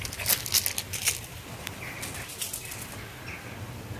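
Two small dogs scuffling on a mesh reclining garden chair: a quick run of scratchy rustles and clicks in the first second and a half, then fainter scattered scuffles, over a low wind rumble on the microphone.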